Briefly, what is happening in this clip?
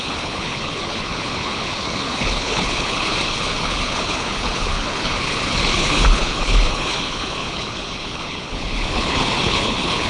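Whitewater river rapids rushing, a steady hiss of moving water, with a few brief louder splashes or knocks and some low rumble of wind on the microphone.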